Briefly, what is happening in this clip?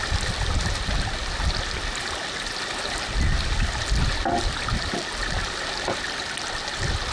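A stream flowing steadily.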